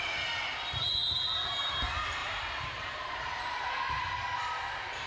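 Busy volleyball gym: repeated thuds of volleyballs being hit and bouncing on the court, the sharpest about two-thirds of a second before the middle, under a steady mix of crowd voices.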